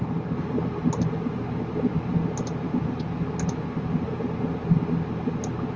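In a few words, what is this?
computer mouse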